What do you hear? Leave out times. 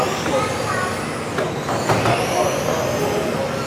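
Several 1:10 RC touring cars racing, their electric motors whining high and rising and falling in pitch as they speed up and slow down, over voices echoing in the hall.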